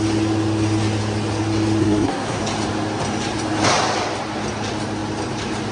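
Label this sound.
wire cutting machine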